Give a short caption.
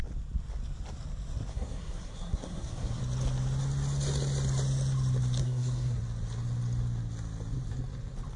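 Off-road SUV engine running as it drives past over rough ground.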